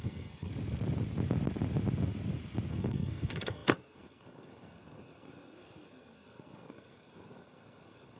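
Loud, gusty wind and riding rumble on a motorcycle helmet's intercom microphone. A sharp click about three and a half seconds in cuts it off suddenly, leaving only a faint steady hiss.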